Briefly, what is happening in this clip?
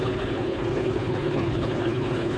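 John Deere 5085M tractor's four-cylinder diesel engine running at a steady speed, its pitch and loudness unchanging.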